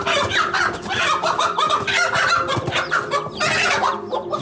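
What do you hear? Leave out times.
Hen giving rapid, harsh squawks and clucks in a long agitated run: defensive alarm calls as she attacks a cobra threatening her chicks.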